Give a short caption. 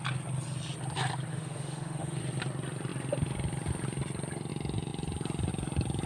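An engine running steadily, with a few scattered clicks and knocks.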